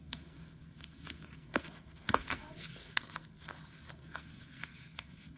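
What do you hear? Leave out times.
Paper and sticker handling on a spiral-bound planner.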